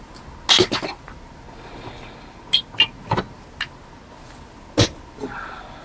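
A series of short, sharp clicks and knocks from hands handling tools and parts. There are two close together about half a second in, four lighter ticks a couple of seconds later, and one louder knock near the end.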